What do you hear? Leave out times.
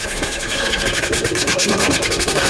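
A firework hissing as it sprays sparks.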